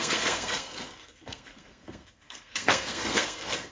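Rustling of plastic zip-lock bags and packed clothing being pressed down into a suitcase by hand, in two spells: one at the start and another just before three seconds in.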